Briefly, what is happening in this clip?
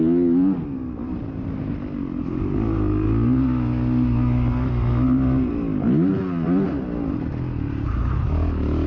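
Honda motocross bike engine revving hard, its pitch climbing through the gears and falling each time the throttle is rolled off, over and over.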